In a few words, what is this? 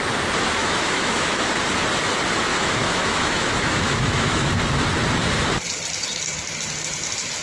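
rain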